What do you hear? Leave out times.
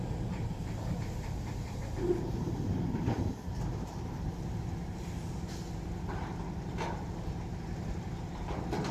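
Heavy diesel engines running steadily at idle, from the container truck and the truck-mounted crane, with a few short hisses of air.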